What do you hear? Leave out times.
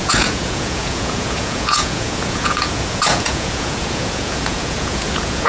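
Everlasting match struck again and again against its striker.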